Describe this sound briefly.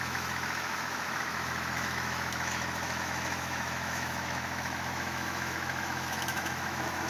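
Compact tractor engine running steadily under load while driving a PTO flail mower (SICMA TA) through heavy weeds.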